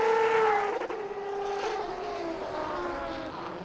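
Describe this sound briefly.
Whine of the 1000 W electric hub motor on a converted kids' 50cc dirt bike at speed, holding one high pitch.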